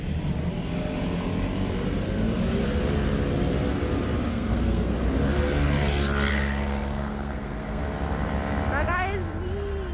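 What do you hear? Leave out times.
City street traffic: motor scooters and cars passing close by, their engines rising in pitch as they pull away, several times, over a constant low rumble of traffic.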